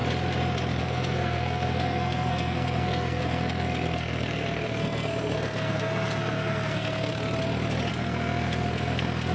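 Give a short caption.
John Deere tractor's diesel engine running steadily under load while ploughing.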